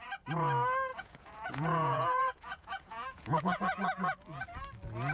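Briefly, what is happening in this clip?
Canada goose call blown close by.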